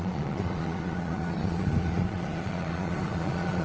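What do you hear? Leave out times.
Diesel engine of a mobile crane running steadily at a construction site.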